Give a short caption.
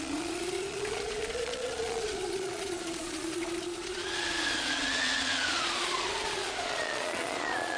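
Wind howling: a whistling tone that slowly rises and falls over a hiss.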